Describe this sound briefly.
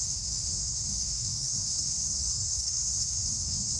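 Forest insects droning in a steady, unbroken high-pitched chorus, with a low rumble underneath.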